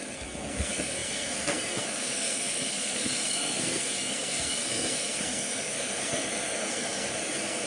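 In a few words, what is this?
water tap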